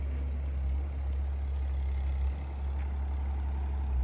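The engine of a 2.5-tonne SD25B mini excavator running steadily, a low, even drone.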